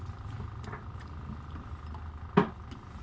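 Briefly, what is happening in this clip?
Metal hand tools clinking and knocking against metal parts under a car: a long socket extension being handled and set in place.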